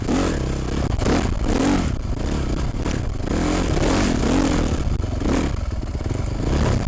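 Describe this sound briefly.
Dirt bike engine revving up and down again and again as the throttle is worked over a rough trail, loud, with heavy rumbling wind noise and frequent knocks on the helmet-mounted microphone.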